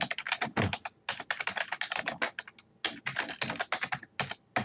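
Typing on a computer keyboard: a fast, uneven run of keystrokes with two brief pauses.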